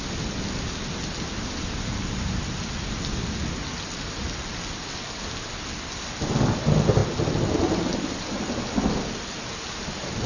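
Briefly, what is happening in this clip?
Thunder rolling over a steady hiss of rain.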